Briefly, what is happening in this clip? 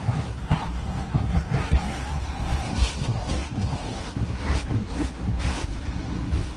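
Sand being scraped and brushed out of a car, in irregular short scraping strokes over a steady low rumble.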